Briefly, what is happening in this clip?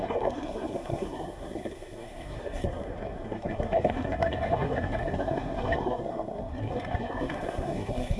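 Scuba diver's breathing heard underwater through the camera.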